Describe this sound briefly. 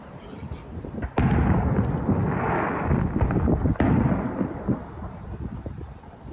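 Aerial firework shells bursting.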